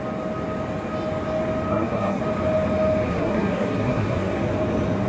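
Regional electric multiple-unit train running along a station platform: a steady rumble of wheels and bogies with a steady whine over it that fades out about three and a half seconds in.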